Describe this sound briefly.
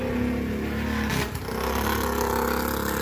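A lifted four-wheeler ATV's engine running as it is ridden, the throttle rising and falling.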